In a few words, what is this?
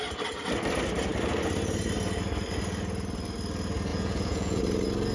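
tractor engine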